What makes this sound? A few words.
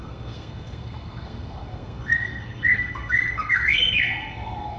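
songbird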